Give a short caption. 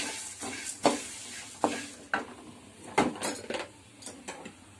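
A spoon scraping and clinking against a pan, stirring chana dal, coriander seeds and red chillies as they dry-roast.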